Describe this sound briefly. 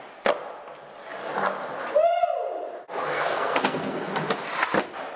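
Skateboard being ridden and tricked: wheels rolling on concrete, with several sharp pops and landing clacks.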